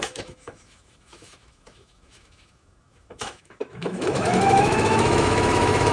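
Electric sewing machine stitching a seam in silk, stopping just after the start. After a pause with a few faint clicks and one sharper click, its motor spins up again with a rising whine about three and a half seconds in and runs steadily.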